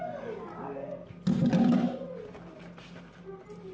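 A woman's voice making playful sounds that slide up and down in pitch without clear words, with a louder outburst about one and a half seconds in, over a faint steady low hum.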